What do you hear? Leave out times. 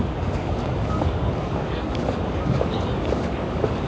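Footsteps on stone paving tiles, a light irregular clicking of steps over a steady hum of city street noise.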